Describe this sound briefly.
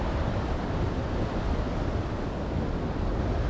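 Ocean surf washing up the beach, mixed with wind buffeting the microphone as a steady low rumble.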